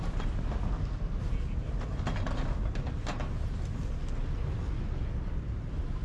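Open-air waterfront ambience: a steady low rumble with faint voices, and a few sharp clicks or knocks about two to three and a half seconds in.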